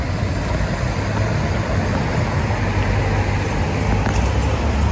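Steady low vehicle rumble with street traffic noise.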